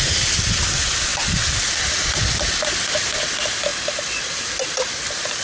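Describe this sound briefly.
Food sizzling in a frying pan over a wood fire, with chopsticks stirring and clicking against the pan.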